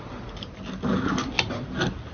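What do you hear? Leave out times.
Pocket knife blade scraping and clicking against the gritty, notched cone of an old bicycle bottom bracket: a faint scatter of small metal ticks and scrapes.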